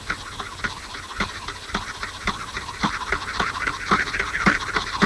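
A run of short, irregular clicks, a few a second, over a steady low hum.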